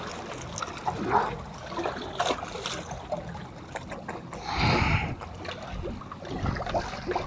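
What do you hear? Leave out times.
Seawater lapping and sloshing among concrete breakwater blocks.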